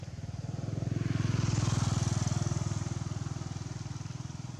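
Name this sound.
vehicle engine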